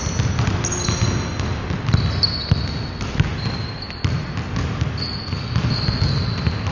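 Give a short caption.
Ambisonic recording made in a basketball gymnasium: basketballs bouncing on the court floor as sharp, irregular thuds. Short high squeaks, typical of sneakers on the hardwood, come and go over a steady background of the hall.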